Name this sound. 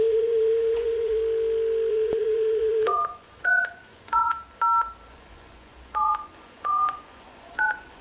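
conference phone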